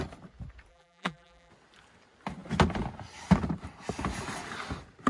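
Plastic storage totes being slid across a wooden floor into an under-bed compartment, scraping and knocking. There is a short scrape at the start, a longer scrape from about two and a half seconds in with heavy knocks as the bins bump into place, and a sharp knock near the end.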